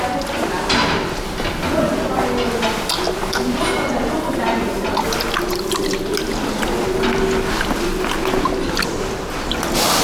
hupperdange, farm yard, pig shed
Inside a pig shed on a local farm yard. A pig peeing, a water bucket, pig mouth sounds and some talking visitors.
Hupperdange, Bauernhof, Schweinestall
In einem Schweinestall auf einem regionalen Bauernhof. Ein Schwein lässt Wasser, ein Wasserkübel, Geräusche vom Schweinemaul und einige sprechende Besucher. Aufgenommen von Pierre Obertin während eines Stadtfestes im Juni 2011.
Hupperdange, ferme, porcherie
Dans la porcherie d’une ferme de la région. Un cochon urine, un seau d’eau, le bruit de la gueule du cochon et la discussion de quelques visiteurs.
Enregistré par Pierre Obertin en mai 2011 au cours d’une fête en ville en juin 2011.
Project - Klangraum Our - topographic field recordings, sound objects and social ambiences